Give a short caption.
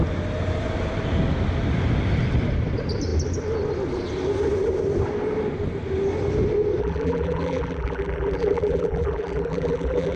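Electric go-kart motor whining, its pitch rising and falling with speed, over a steady rumble from the tyres and chassis.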